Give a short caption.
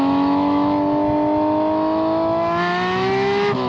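Porsche 992 GT3's naturally aspirated 4.0-litre flat-six heard at the tailpipes through a Valvetronic Designs stainless valved exhaust with 200-cell headers, while driving. The note climbs in pitch under acceleration and drops sharply at each upshift, several times over, with steadier cruising stretches in between.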